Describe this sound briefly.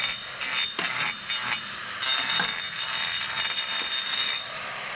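Electric angle grinder fitted with a hoof-trimming disc, its motor running with a steady high whine while the disc scrapes against a cow's hoof in many short strokes.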